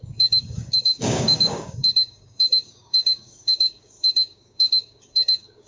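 Countdown timer alarm beeping as the 100-second challenge timer runs out: a short high beep about twice a second, about twelve times, stopping shortly before the end. A brief louder rush of noise comes about one and a half seconds in.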